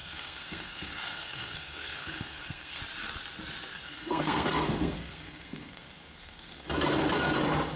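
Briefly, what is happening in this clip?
Prawn shells and meat with diced vegetables sizzling in oil in a saucepan as they brown.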